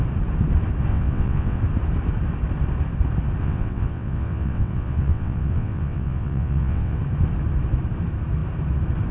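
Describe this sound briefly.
Steady wind and tyre noise of a Skoda Kodiaq driving along a road, with wind buffeting the microphone.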